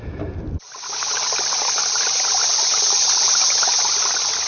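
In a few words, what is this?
running water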